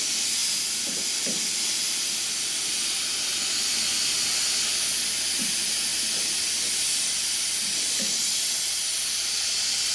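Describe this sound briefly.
A loud, steady hiss, with scattered faint clicks of a wrench working the drive-shaft U-joint strap bolts under a heavy truck.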